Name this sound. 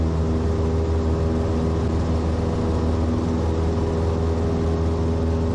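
airplane engine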